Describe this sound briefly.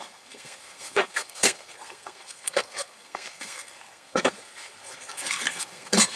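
Hand tools, a circular saw and pine boards being set down and moved on an OSB workbench: irregular knocks and clatters of wood and metal on the board, with handling rustle between them.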